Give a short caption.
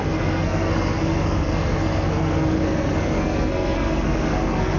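A bus engine running steadily as the bus drives along, with road and traffic noise heard through the open window.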